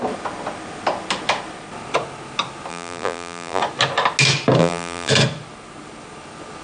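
Metal clicks from a Blum AVENTOS HS lift mechanism and its lever arm being worked by hand: a string of light ticks, then two louder clacks a little over four seconds in and about a second later as the arm is moved.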